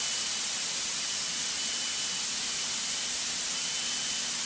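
Steady rushing cabin noise of a single-engine light airplane in flight: engine, propeller and airflow blended into an even hiss, with a faint steady high whine.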